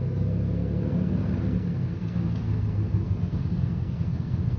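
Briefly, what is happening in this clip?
Two Chevrolet Silverado pickup trucks running at low speed as they back up a driveway, a steady low engine and exhaust rumble.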